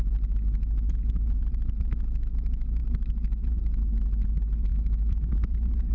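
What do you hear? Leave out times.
Steady low rumble of the motor vehicle that carries the camera, driving slowly uphill just ahead of the rider.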